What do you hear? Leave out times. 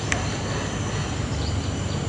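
Outdoor ambience.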